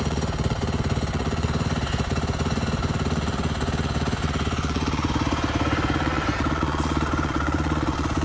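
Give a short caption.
Dirt bike engine running steadily at low revs, close to the microphone.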